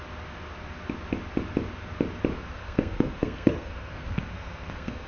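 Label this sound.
keyboard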